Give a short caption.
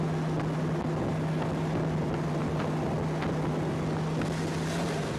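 Massey Ferguson 300 combine's carbureted gasoline engine running steadily on its freshly rebuilt fuel system.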